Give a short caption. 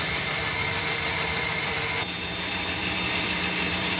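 Bandsaw running steadily with its blade cutting slowly through a wood block along a curve, a constant motor hum under the noise of the cut.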